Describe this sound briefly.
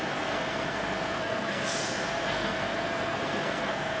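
Caledonian Sleeper train standing at the platform, its equipment running with a steady drone, a rumble and a constant whine.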